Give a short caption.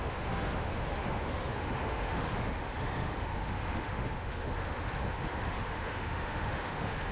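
Steady rush of wind and road noise from a NIU KQi3 Pro electric scooter being ridden through city traffic, heaviest in the low end.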